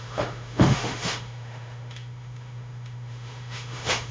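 A few soft thumps and ticks, from the camera being set down and stockinged footsteps on carpet, over a steady low hum.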